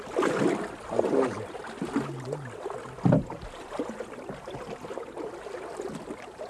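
A paddled canoe on the water: irregular sloshing and paddle strokes, with one heavy knock about three seconds in.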